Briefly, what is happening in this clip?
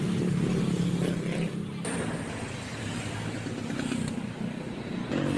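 Road traffic going by: motorcycles and cars passing close, their engines swelling and fading one after another over a steady street din.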